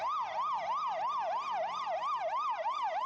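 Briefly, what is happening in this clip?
Portuguese ambulance siren in a fast wail.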